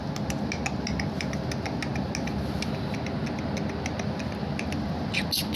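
Lhasa Apso puppy's claws ticking irregularly on a hard concrete floor over a steady background hum, with a few louder scuffling sounds near the end.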